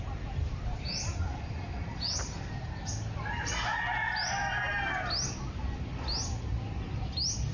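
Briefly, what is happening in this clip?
Birds calling.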